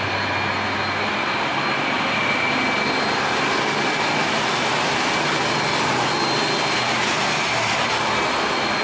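Jet airliner engines running: a steady rushing noise with a high whine that swells gradually and eases slightly near the end.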